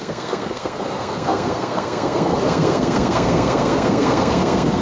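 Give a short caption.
Wind rushing over the microphone and a Tesla Model X's tyres splashing and hissing through slush and snow.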